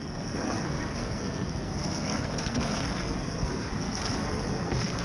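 Steady rush of river water around the kayaks, heard from a camera on the kayak, with some wind on the microphone and one faint knock a little under three seconds in.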